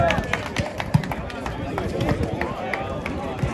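Players' and spectators' voices calling out during an outdoor volleyball rally, with running footsteps on the court and scattered sharp knocks and slaps throughout.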